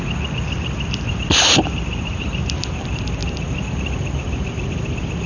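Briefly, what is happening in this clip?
Crickets chirping at night in a steady pulsing trill, over a low rumble of background noise.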